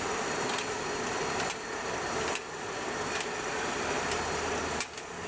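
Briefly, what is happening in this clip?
An 18-head isobaric rotary can filler and seamer running: a steady machine noise with aluminium cans clattering through the conveyor and star wheels, and a few sharper knocks standing out.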